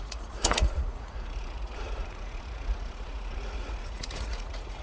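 Mountain bike rolling over a rough, rooty and rocky trail: a steady hiss and low rumble of riding, with a sharp knock just under a second in and a few lighter clicks and rattles near the end.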